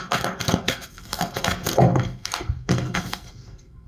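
Tarot cards being handled and drawn from the deck: a run of quick card clicks and flicks, with one louder knock about two seconds in, dying away shortly before the end.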